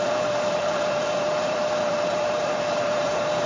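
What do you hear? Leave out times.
Hot-water pressure washer running just after firing up: a steady drone with a constant whine from its pump and burner blower, and water spraying from the wand.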